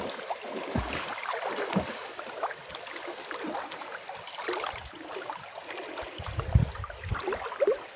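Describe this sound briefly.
Sea water lapping and sloshing right against the microphone at the surface.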